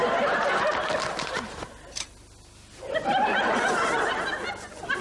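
Audience laughter in two waves, with a brief lull about two seconds in.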